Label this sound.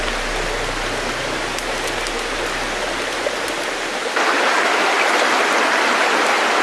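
stream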